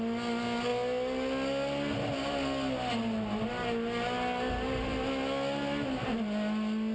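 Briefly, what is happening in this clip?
In-car sound of a touring race car's engine under hard acceleration: the pitch climbs and drops sharply at each upshift, rises slowly for a long stretch in a high gear down the straight.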